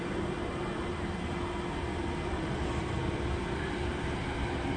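Beijing Subway DKZ13 train, with a Hitachi IGBT-VVVF traction drive, running into the platform. The rumble of the running gear is steady, with a steady hum through it.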